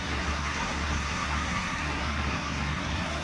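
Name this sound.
tractor engine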